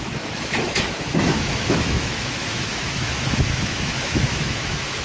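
Heavy rain pouring down in a windy thunderstorm, a dense steady hiss with a low rumble of thunder underneath. A few sharp taps stand out about a second in and again in the middle.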